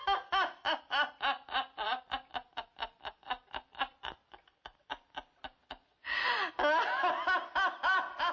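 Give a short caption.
A person laughing hysterically.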